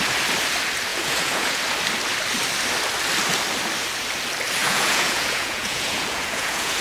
waves of Nida, lagoon soft waves
waves of Nida water sounds